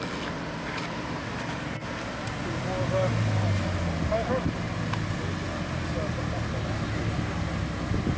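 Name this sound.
car engine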